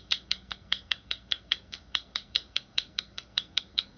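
A small plastic jar of loose eyeshadow pigment tapped over and over, light clicks at about five a second in a steady rhythm, to shake pigment out into its cap.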